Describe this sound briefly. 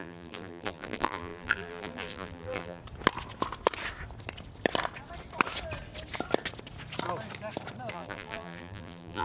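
Pickleball paddles striking a plastic ball: sharp pops repeating irregularly through the rallies, with short shouts and voice sounds between shots.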